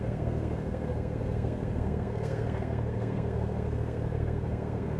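Fishing boat's engine running steadily with a deep, even drone, under load while towing another boat on a line.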